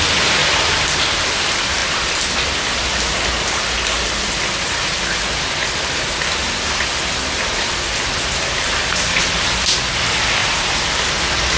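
Heavy rain falling steadily on leaves: a continuous hiss of rain with scattered individual drop taps, one sharper tap about nine and a half seconds in.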